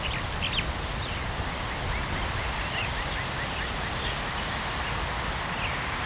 Birds singing, Wind, In the Square
Zoom H2n MS+XY
3 November 2014, 08:45